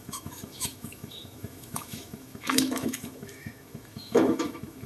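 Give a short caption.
A metal ladle clinking and scraping against a ceramic plate and an aluminium cooking pot as fish pieces are spooned into the curry: short, sharp clinks at irregular intervals.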